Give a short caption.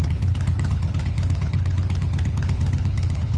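Harley-Davidson FXSB Breakout's air-cooled V-twin idling steadily through its exhaust, with a loping, even beat.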